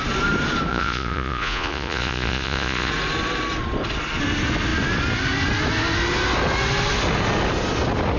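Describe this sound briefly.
Electric dirt bike's Zero ZF75-7 electric motor and its controller whining, the pitch rising and falling over and over as the bike speeds up and slows. Underneath is a steady rush of wind and road noise.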